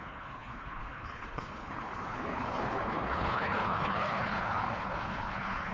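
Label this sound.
jet engine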